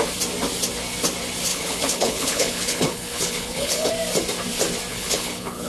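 Old Singer treadle sewing machine being pumped by foot: the cast-iron treadle and its linkage click evenly, about two a second, over a steady hiss, with a brief squeak about three and a half seconds in.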